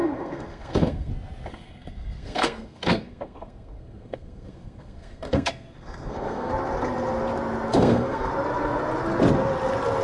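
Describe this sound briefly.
Battery-electric mower's drive motors whining, rising and falling in pitch as it is driven, with several sharp knocks in between.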